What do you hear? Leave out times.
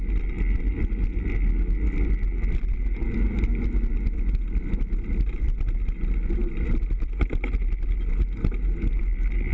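Steady, loud rumbling noise of a mountain bike descent heard from a camera riding along: wind on the microphone and the bike rattling over a dirt forest trail.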